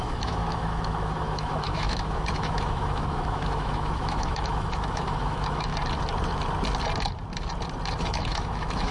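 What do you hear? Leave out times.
Microlight trike's engine and pusher propeller running steadily as the trike taxis along a dirt strip.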